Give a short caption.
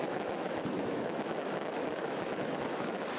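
Fireworks crackling in a dense, unbroken barrage, so many small crackers going off together that no single bang stands out.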